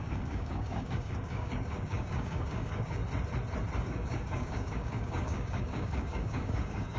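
Small boat's engine running steadily with a low, even throb.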